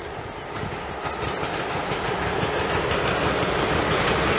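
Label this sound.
freight train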